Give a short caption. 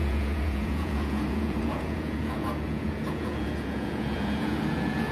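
Diesel engine of a Hino container truck running close by with a heavy low rumble.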